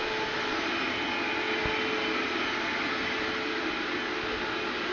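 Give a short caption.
Hair dryer blowing steadily with a vacuum cleaner running under it.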